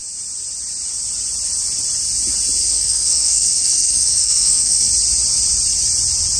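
A dense, steady, high-pitched chorus of summer insects in the trees, fading in at the start.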